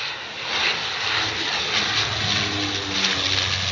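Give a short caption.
Twin-engine turboprop airliner flying low on approach, its engines and propellers making a loud roar with a steady low hum that grows louder as it passes close.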